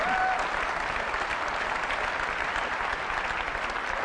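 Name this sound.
applause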